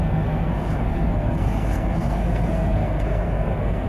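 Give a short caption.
Steady road and engine rumble heard inside a moving car's cabin, with a few brief clicks or rattles.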